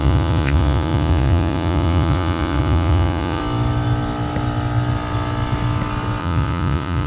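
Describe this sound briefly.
Outdoor unit of a 2006 Heil 3-ton heat pump running with a steady hum made of several held tones.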